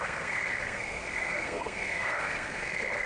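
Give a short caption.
A chorus of pond frogs calling, many short croaks overlapping, with crickets chirping in a steady, even pulse above them.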